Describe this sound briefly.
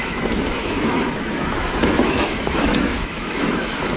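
Mountain bike rolling down a dirt and rock trail: tyres crunching over the ground while the frame and chain rattle and knock over the bumps.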